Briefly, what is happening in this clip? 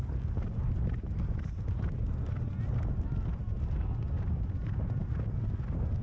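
Hoofbeats of a horse cantering on grass, heard from the saddle under a heavy low rumble.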